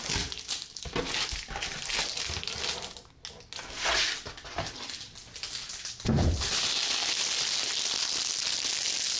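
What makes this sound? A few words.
plastic wrap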